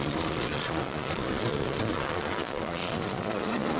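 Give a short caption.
Front-loader garbage truck's diesel engine revving up and down several times as its hydraulics lift the carry can over the cab and lower it again, with hydraulic whine and occasional metal clanks.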